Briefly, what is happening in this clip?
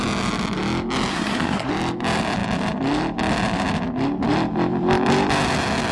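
Pickup truck V8 engines revving through their exhausts, the pitch climbing and falling over and over, with sudden breaks between clips.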